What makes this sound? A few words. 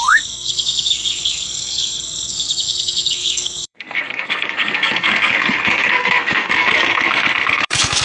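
small engine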